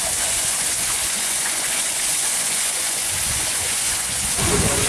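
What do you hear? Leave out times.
Steady rushing outdoor noise, a hiss with occasional low rumbles underneath.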